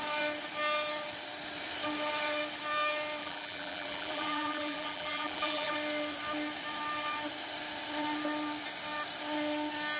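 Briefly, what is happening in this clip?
CNC router carving wood.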